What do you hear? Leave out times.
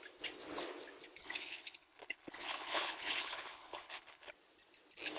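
Irregular bursts of short high-pitched cheeps from bittern nestlings in the nest, with soft rustling of nest grass under some of them.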